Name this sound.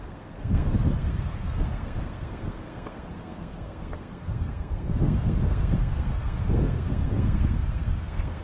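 minibus engine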